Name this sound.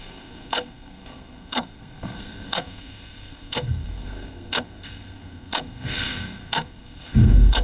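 clock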